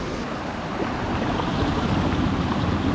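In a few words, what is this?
ocean waves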